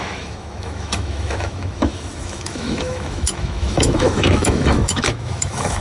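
Sharp knocks and clanks inside an aluminium horse trailer, a few scattered at first, then a quick cluster about four seconds in, over a low rumble.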